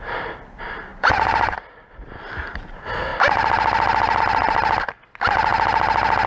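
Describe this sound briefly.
Airsoft rifle firing on full auto.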